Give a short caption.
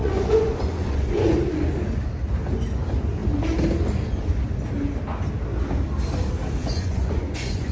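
Freight train hopper cars rolling past on steel wheels: a steady low rumble with short wheel squeals now and then and a few clicks over the rail.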